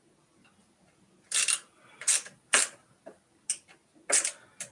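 A run of sharp, irregular clicks and clacks, about seven in a few seconds, from hands working on an e-bike's handlebars and the parts mounted on them.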